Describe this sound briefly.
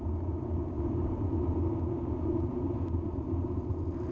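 Steady low wind rumble buffeting the microphone of a camera riding on a bicycle coasting fast downhill.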